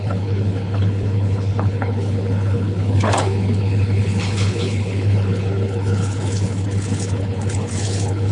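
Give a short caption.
Items knocking into a plastic shopping basket as they are put in, a few separate knocks with light clatter, over a steady low hum.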